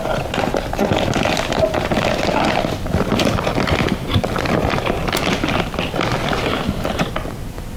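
Packaging of a chestnut cake crinkling and tearing as it is opened, a dense run of crackles that dies down about seven seconds in.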